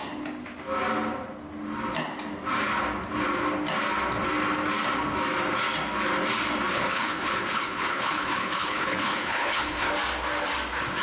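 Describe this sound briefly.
1923 Vulkan pneumatic power hammer, a 300 kg ram machine, starting up: a few single knocks.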